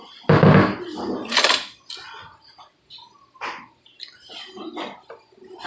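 A hand rubbing thick, wet chile marinade over a raw turkey in a bowl, with scattered soft squishing and slapping. About half a second in, a short loud call stands out, then a brief hiss.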